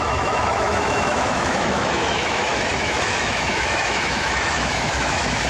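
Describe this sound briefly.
Electric-hauled passenger train of UIC-X coaches passing at speed: a steady loud rush of wheels on rail.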